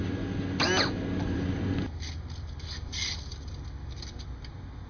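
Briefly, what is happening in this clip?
MerCruiser Bravo 3 power trim pump motor running steadily as the drive trims up to extend the trim cylinder.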